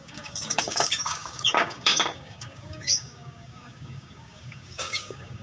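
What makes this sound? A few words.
budgerigar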